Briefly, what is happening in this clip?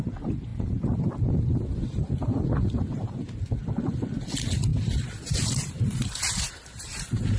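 Footsteps and rustling through tall grass and undergrowth, with many short irregular crackles.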